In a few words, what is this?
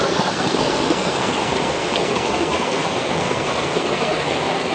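brook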